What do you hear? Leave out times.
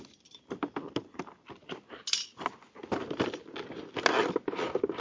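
Unboxing handling noise: a cardboard toy box being cut open with a utility knife and its clear plastic packaging tray being pulled out. Irregular clicks, scrapes and short tearing sounds.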